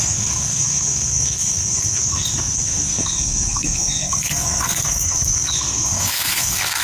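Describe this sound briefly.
A long bamboo harvesting pole with a bag on its tip shaking a red weaver ant nest in a treetop. Leaves rustle and twigs crackle and click.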